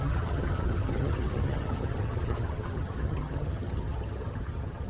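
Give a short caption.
A small SUV drives slowly past along a narrow cobblestone street.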